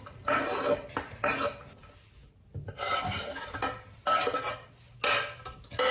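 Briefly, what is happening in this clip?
Kitchen knife scraping chopped onion off a wooden cutting board into a metal bowl: a series of short rasping scrape strokes.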